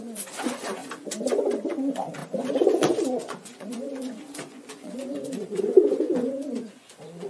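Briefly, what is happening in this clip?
Pigeons cooing.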